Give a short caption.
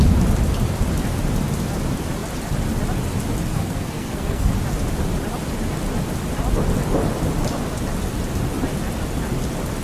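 Steady rain with rolling thunder.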